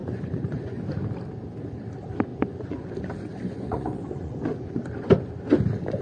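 Sea water slapping and lapping against the side of a small fishing boat, with scattered light knocks and taps against the hull.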